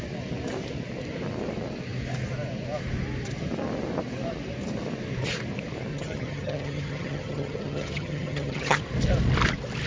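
Wind buffeting the microphone on an open seashore, a continuous low rumble with faint voices in it. A stronger gust hits about eight and a half seconds in.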